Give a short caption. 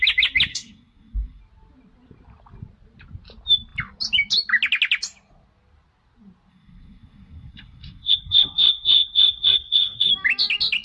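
Birds chirping in quick trills of rapidly repeated high notes, coming in several bouts with short pauses between. Underneath are soft low thuds and squelches, with a couple of sharper knocks, from hands and a blade working in wet mud.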